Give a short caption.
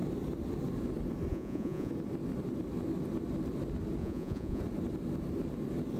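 Steady cabin noise inside a Boeing 737 taxiing, the jet engines running at low thrust: an even low rumble that holds steady without rising or falling.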